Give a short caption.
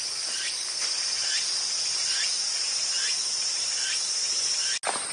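Insects singing, a steady high-pitched drone.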